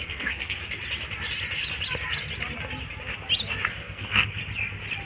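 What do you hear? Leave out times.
Small birds chirping and twittering continuously in the background over a steady low rumble.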